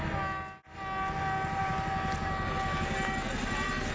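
Long, steady horn blasts from a crowd of fans over the low, beating rotor noise of a helicopter flying overhead; the sound cuts out for an instant about a second in.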